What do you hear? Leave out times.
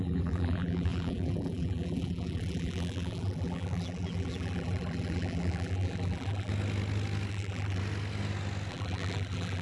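Sonalika DI-50 RX diesel tractor engine running steadily with a low, even hum while it works the field.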